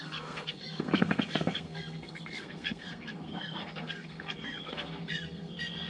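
Birds calling in many short, repeated chirping notes, with a brief cluster of knocks about a second in and a faint steady hum underneath.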